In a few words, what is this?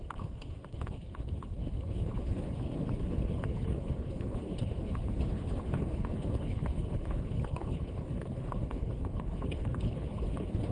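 mountain bike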